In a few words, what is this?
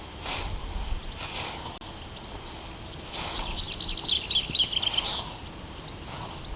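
scythe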